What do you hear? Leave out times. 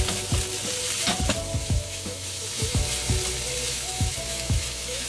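Fried rice sizzling in a hot frying pan while a spatula stirs and tosses it. The spatula knocks and scrapes against the pan many times, a few knocks louder than the rest.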